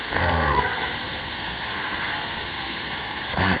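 CB radio receiver on channel 6 (27.025 MHz) giving a steady hiss of static between spoken words. A short word comes through just after the start, and a voice returns near the end.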